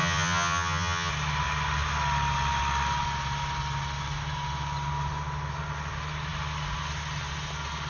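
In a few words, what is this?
tractor engine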